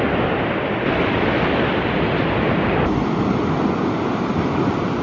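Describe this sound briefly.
Sea surf breaking and washing up a pebble beach: a steady rush of waves across a few short clips joined together, with the sound changing abruptly at each cut.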